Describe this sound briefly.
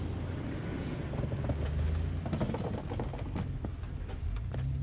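Jeep crawling slowly over a rocky dirt trail: a steady low engine rumble, with the tyres crunching and scraping over rocks and gravel.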